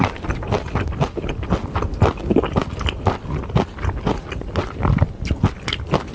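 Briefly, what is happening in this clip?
Close-miked chewing of beef bulgogi with soybean sprouts and glass noodles: wet mouth sounds with many quick crunches and clicks throughout.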